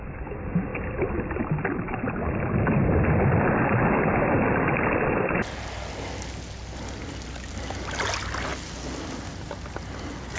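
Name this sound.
waves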